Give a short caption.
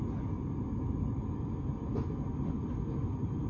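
Steady low rumble inside a standing S-Bahn carriage.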